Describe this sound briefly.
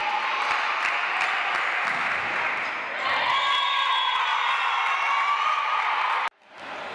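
Indoor volleyball match.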